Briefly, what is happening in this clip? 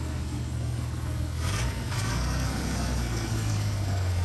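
Custom Dodge Power Wagon pickup's engine running with a low rumble as the truck moves slowly along.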